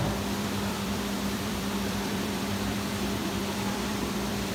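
Steady electrical hum of aquarium pumps and filtration running in a room of display tanks, with a couple of soft knocks just after the start.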